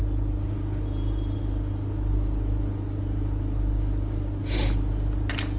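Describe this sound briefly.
Steady low hum of a room appliance or electrical mains, holding a few fixed low pitches.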